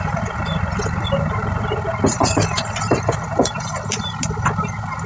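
Green chillies frying in oil in a nonstick pan, a low steady sizzle, with a wooden spatula knocking and scraping against the pan in a run of sharp clicks from about two seconds in.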